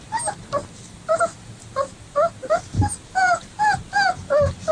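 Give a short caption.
Dogo Argentino puppies, about 25 days old, yelping and squealing while they play-fight.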